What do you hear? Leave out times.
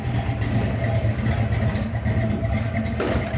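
1967 Mustang's 306 Blueprint crate small-block V8, breathing through Tri-Y headers, an X-pipe and Flowmaster 40 series mufflers, running at a steady idle while it warms up after a cold start. It is heard mostly from inside the cabin.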